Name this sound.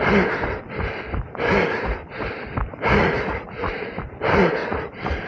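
breathing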